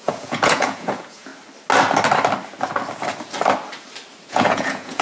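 Makeup items being rummaged through and handled, small hard containers clattering in three bursts, the loudest starting sharply about one and a half seconds in.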